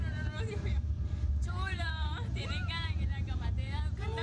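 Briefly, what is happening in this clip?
Young women talking to each other over a steady low rumble.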